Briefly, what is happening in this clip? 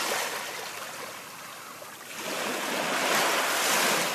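Small sea waves breaking and washing up a sandy beach.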